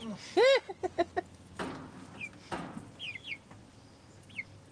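Hens clucking and calling: one loud call about half a second in, a few short clucks after it, then a run of short, high, falling peeps.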